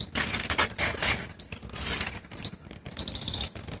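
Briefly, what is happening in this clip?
Dry leaves crackling and rustling as they catch and burn in a small open fire.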